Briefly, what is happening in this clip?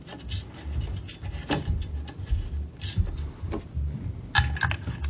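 Small steel bolts, lock washers and nuts clicking and tapping against a metal mounting bracket as they are fitted by hand.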